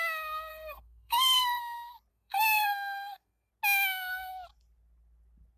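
A recorded cat meowing four times, played through a children's sound board book's small speaker when its cat button is pressed. Each meow lasts under a second and bends in pitch.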